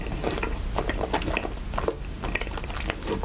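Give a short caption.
Close-miked chewing of a soft white-bread sandwich with the mouth closed: a fast, irregular run of small clicks and smacks.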